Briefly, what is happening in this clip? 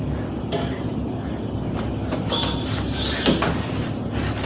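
Scattered light clicks and knocks from handling and movement, clustered in the first two-thirds, over a steady low hum.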